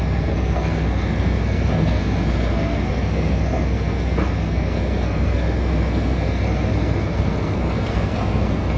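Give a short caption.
Diesel power pack of a Cometto multi-axle transporter carrying a launcher crane, running steadily with a deep, even drone.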